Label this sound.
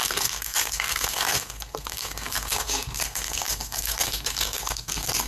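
foil wrapper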